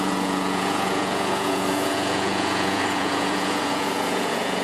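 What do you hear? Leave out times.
Craftsman 6.5 hp single-cylinder gas lawnmower engine being started.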